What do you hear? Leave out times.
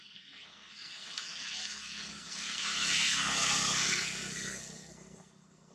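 A passing motor vehicle.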